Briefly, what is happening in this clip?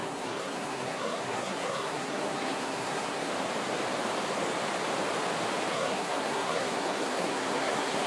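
Soft wind rustling through marsh reeds, with water lapping at the shore.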